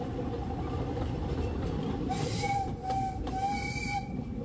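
Narrow-gauge steam locomotive's whistle blown three times about halfway through, the last blast the longest, over the steady rumble and rail clatter of the train running, heard from an open carriage just behind the engine.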